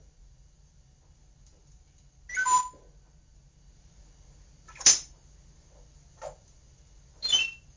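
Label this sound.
parrot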